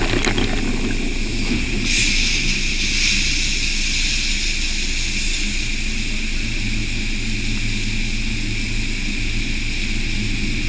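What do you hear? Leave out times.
Automatic car wash tunnel running with a steady machine hum.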